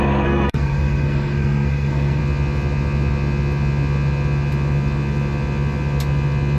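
Steady in-flight cabin drone of an Airbus A319: engine hum with several steady tones over airflow hiss. It breaks off for an instant about half a second in and resumes with a slightly different set of tones.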